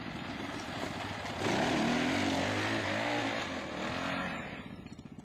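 Dirt bike engine revving hard under load as a rider climbs a steep hill. It is loudest from about one and a half seconds in, its pitch rising and falling with the throttle, and it fades away near the end.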